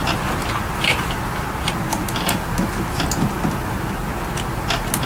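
Scattered light clicks and taps of plastic and metal as a car's ignition coil is worked loose from its spark plug well, with one sharper click about a second in.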